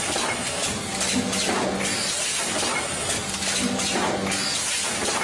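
Rotary pouch packing machine running, with repeated hissing from its pneumatic air exhausts over a steady mechanical clatter.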